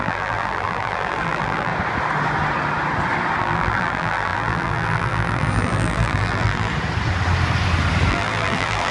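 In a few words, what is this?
traffic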